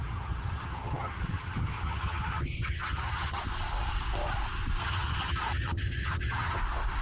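Street background of road traffic going by, with a steady low rumble of wind on the microphone.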